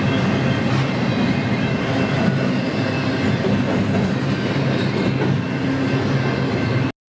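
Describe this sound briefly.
Double-stack intermodal freight cars rolling past, with a steady rumble and clatter of wheels on rail.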